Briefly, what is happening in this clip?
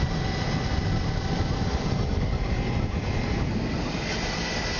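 Motorcycle riding at highway speed: a steady engine drone buried in heavy wind rush.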